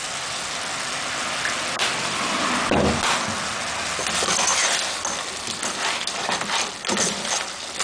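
Crab pieces in curry sauce sizzling faintly in a nonstick pot, then two sharp knocks about two and a half seconds in. After that a plastic spatula stirs the crab around the pot with irregular scrapes and clacks.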